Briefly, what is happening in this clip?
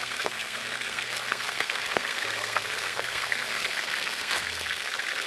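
A whole chicken goes into hot oil in a large aluminium wok.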